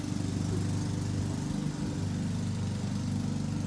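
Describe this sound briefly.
Lawn mower engine running steadily.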